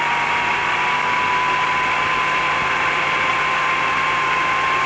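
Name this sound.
hair dryer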